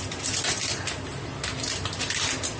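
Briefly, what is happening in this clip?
Plastic Oreo biscuit wrapper crinkling and tearing as it is peeled off a frozen ice-cream bar: a long run of quick, irregular crackles.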